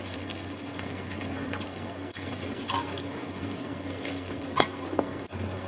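Egg mixture sizzling in a rectangular tamagoyaki pan over a gas burner as a dashimaki omelette is cooked, with chopsticks stirring and scraping the egg. A few sharp metal clinks of utensils on the pan; the loudest comes about four and a half seconds in.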